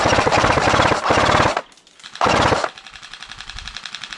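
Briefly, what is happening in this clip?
Airsoft gun firing on full auto.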